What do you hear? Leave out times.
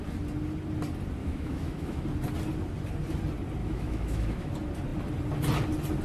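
Scania Citywide city bus heard from inside.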